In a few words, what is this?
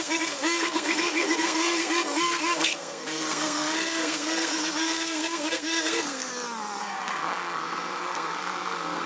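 brush cutter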